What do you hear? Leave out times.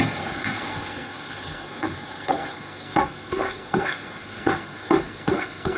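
Green beans being stirred into tomato sauce in a non-stick frying pan with a plastic spatula: a steady sizzle from the pan.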